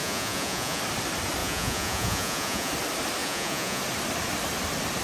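Steady roar of Kegon Falls, the waterfall's falling water heard as an even, unbroken rush.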